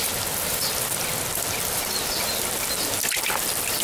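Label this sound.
dripping liquid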